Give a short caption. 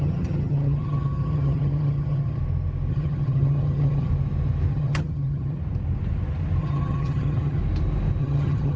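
Heard from inside the cabin, a MAZ-206.945 city bus pulls away and runs along: a steady low rumble with a whine that rises as it accelerates.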